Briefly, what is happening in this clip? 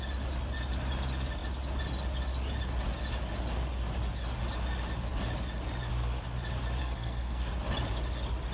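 Cabin noise of an old 1990s Mitsubishi diesel engine in a medium bus running flat out at top speed: a loud steady low drone with engine tones that rise and fall.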